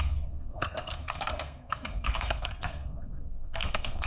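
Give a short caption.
Typing on a computer keyboard: quick runs of keystrokes with short pauses between them, entering a short line of text.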